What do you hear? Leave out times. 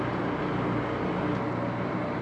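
Axelson 14 x 30 heavy-duty geared-head lathe running steadily under power, its headstock gears giving a constant hum with a few steady tones and no change in speed.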